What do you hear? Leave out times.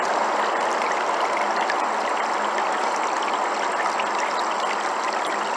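Shallow stream running over rocks at close range, a steady babble of flowing water.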